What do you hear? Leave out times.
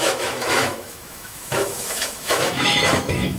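Four rough scraping or rubbing strokes against a surface.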